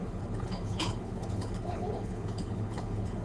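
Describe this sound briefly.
Metal spoon and fork clinking against ceramic plates and bowls during a meal, several light, irregular clinks over a steady low hum.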